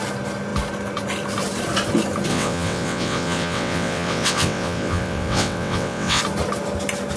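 Spoon scraping the seeds out of a halved Lebanese cucumber on a wooden chopping board: soft wet scrapes and small clicks, with a few sharper clicks of the spoon in the second half.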